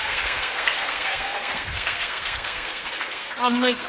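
Crowd of people applauding, the clapping gradually dying down. A woman's voice briefly speaks near the end.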